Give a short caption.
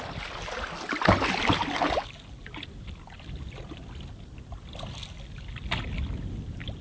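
Canoe paddle strokes splashing in lake water.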